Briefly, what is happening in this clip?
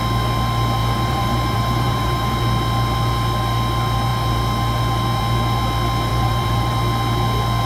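A steady low electrical or mechanical hum with a few faint, high, steady whining tones over a light hiss, unchanging throughout.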